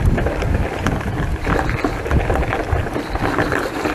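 Mountain bike rolling over a rough, grassy dirt path, picked up by a camera mounted on the handlebars: irregular rattles and knocks as the bike jolts over bumps, over a low rumble.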